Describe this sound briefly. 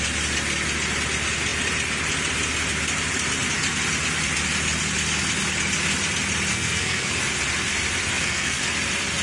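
Outrigger boat's inboard engine running steadily while the boat is under way, over a constant hiss.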